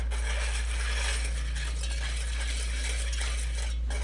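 Metal spoon stirring a sugar, cornstarch and water mixture in a stainless steel saucepan, with a steady gritty scraping and light clinking against the pot, over a constant low hum.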